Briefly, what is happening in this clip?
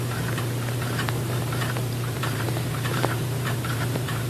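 Two 'Miser' low-temperature-differential Stirling engines running on the heat of hot water, their moving parts giving off faint, quick, slightly uneven clicking over a steady low hum.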